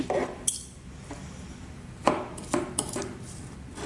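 Two metal forks scraping and clinking on a plastic cutting board as they pull a cooked chicken breast apart into shreds, in a handful of irregular short clinks and scrapes.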